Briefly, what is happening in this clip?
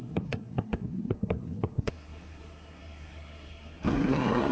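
Military automatic weapons firing in bursts, with single shots and rapid strings of shots following one another in quick succession. Several stretches of loud steady noise break in among them, one with a low hum under it.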